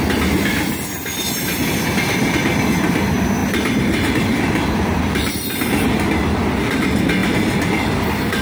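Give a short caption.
Container flat wagons of a long freight train passing close by at speed, their wheels running on the rails in a steady, loud rumble.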